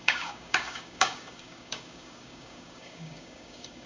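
A spoon scraping against a stainless-steel frying pan as cooked mushrooms are scooped out: three sharp scrapes in the first second and a half, and a lighter one about two seconds in.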